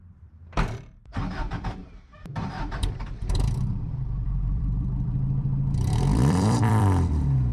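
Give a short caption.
A car engine starting with a few clicks and clatters.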